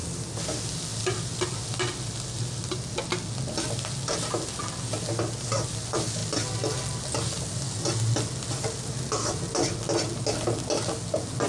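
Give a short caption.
Diced vegetables and rice frying with a steady sizzle in a metal wok, while a metal spatula scrapes and knocks against the pan in quick, repeated strokes.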